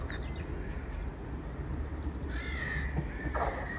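A bird's harsh calls, with short ones at the start and a longer, louder one about two and a half seconds in, over a low steady rumble.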